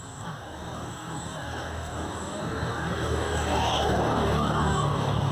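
A motor vehicle passing by off-camera, with a low hum that swells to its loudest about three and a half seconds in and then fades away.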